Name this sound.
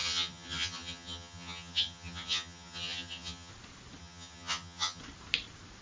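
canvas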